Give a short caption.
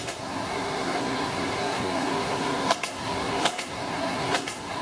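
Staple gun firing staples into the thin plywood wall skin, one sharp shot after another at uneven intervals, sometimes two in quick succession, over a steady mechanical hum.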